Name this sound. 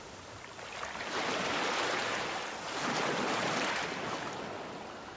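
ocean waves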